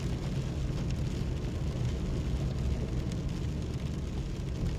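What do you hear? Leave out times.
Rain falling on a vehicle, heard from inside, over a steady low engine and road hum. The sound keeps on evenly throughout.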